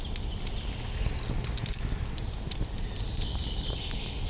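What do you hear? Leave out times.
Campfire crackling: wood fire giving off irregular small pops and snaps over a low steady rumble.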